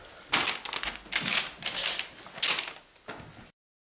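A paper road map rustling and crinkling under gloved hands in several short bursts, cutting off abruptly near the end.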